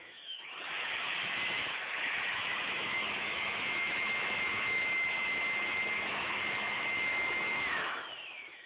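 Handheld electric blower running, blowing dust out of an opened CRT monitor: a loud steady rush of air with a high motor whine. It starts about half a second in and switches off a little after seven and a half seconds in, the whine sliding down as the motor spins down.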